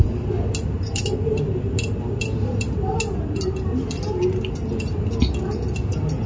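Bangles on a woman's wrists clinking lightly against each other as her hands roll cotton into a wick: many small, irregular clinks.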